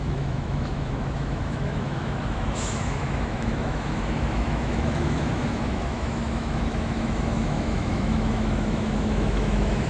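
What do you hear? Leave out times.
City street traffic: a heavy engine humming steadily.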